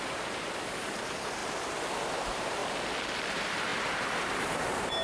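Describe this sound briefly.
A soft, even wash of noise like distant surf.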